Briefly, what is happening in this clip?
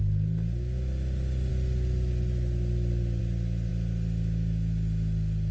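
2015 Subaru WRX's turbocharged flat-four with a muffler-delete axle-back exhaust, idling just after start-up.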